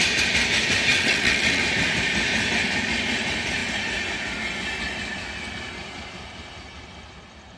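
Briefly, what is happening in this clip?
Passenger express hauled by a WAP-7 electric locomotive running past.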